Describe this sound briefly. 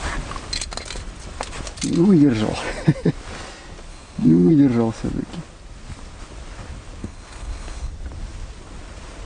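Rustling of clothing and tent fabric with small handling clicks and knocks inside an ice-fishing tent.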